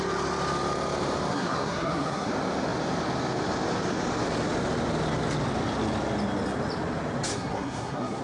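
Road traffic going by: a steady rush of vehicle noise, loudest in the first second as a vehicle passes, then holding steady.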